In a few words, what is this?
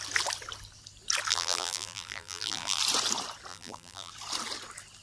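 wading water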